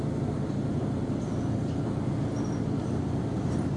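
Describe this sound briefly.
Mercedes-Benz O345 Conecto G articulated bus's OM457hLA six-cylinder turbodiesel idling steadily.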